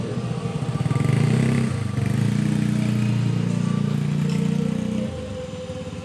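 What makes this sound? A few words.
motorcycle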